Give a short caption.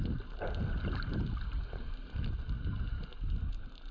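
Muffled underwater noise picked up by a submerged action camera while snorkeling: a steady low rumble with irregular gurgling surges of water moving past the housing.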